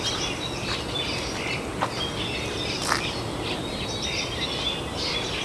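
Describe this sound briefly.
A dense chorus of small birds chirping continuously over a steady, low rush of wind, with a couple of sharp ticks.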